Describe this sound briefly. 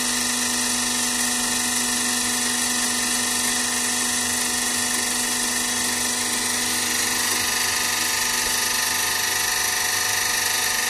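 Steady whine and hum of factory machinery.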